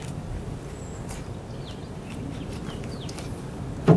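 Short bird chirps and whistles over quiet outdoor background, then, about four seconds in, a single loud wooden knock as the beehive's outer cover is gripped and lifted.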